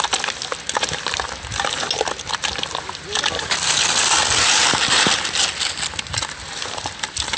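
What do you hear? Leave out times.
A hand squishing and kneading mashed ripe banana with jaggery in a steel bowl.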